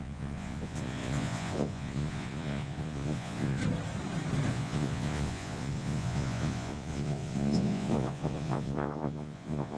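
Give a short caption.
Passing street traffic: a steady low engine rumble from cars and trucks driving by, with the engine note rising and falling several times as vehicles pull past and accelerate.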